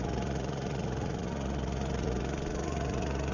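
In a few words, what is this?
boat engine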